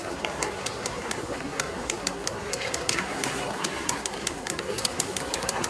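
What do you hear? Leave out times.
Steady river water and wind noise around a small boat while a big fish is played on a rod, with faint voices now and then and scattered light clicks.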